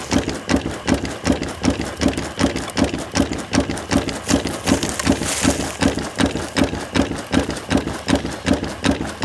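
Keene dry washer running, its shaking mechanism knocking in a steady rhythm of about three beats a second. The knocker strikes a customized rubber piece in place of the usual metal block, which keeps it quieter than usual. The knocking stops near the end.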